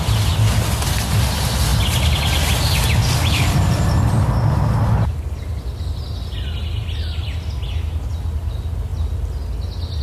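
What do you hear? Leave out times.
Small birds singing and chirping in woodland over a steady low rumble.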